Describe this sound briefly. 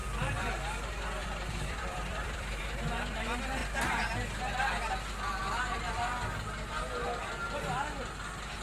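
Several people talking over the low, steady running of an Eicher truck's engine close by.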